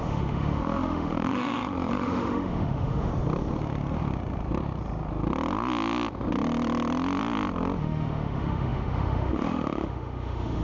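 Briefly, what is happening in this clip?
Motocross dirt bike engine revving up hard and backing off over and over as it is ridden around the track, heard from the rider's helmet camera.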